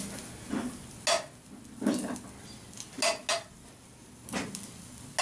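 Stainless steel grill tongs clinking against a metal grill grate and a metal plate while small bratwursts are laid on a charcoal grill: about seven sharp metallic clicks at irregular intervals.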